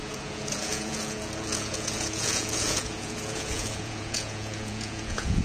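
Clear plastic wrapping crackling and rustling as a stainless steel mixer-grinder jar is pulled out of its cardboard box, over a steady low hum. There is a sharp click about four and a half seconds in.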